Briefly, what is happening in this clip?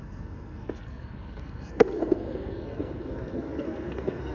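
A skateboard dropping into a concrete bowl.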